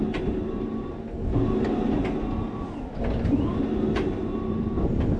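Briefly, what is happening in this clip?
Rocket-Roll flat ride in motion, heard from a seat on the car.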